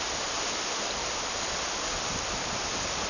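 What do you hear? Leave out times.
River rapids rushing steadily, a constant roar of whitewater.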